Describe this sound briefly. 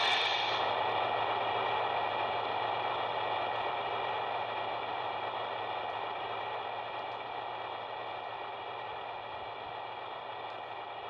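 1/14-scale RC Hino dump truck running, its drive making a steady whine that fades as the truck moves away.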